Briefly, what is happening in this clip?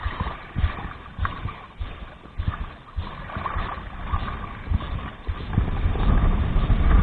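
Small waves lapping and sloshing at the waterline in uneven pulses.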